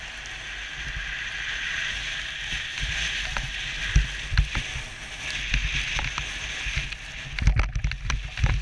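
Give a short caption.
Skis hissing and scraping over chopped-up snow on a downhill run, swelling and fading through the turns, with frequent low thumps from wind buffeting the camera and bumps in the snow.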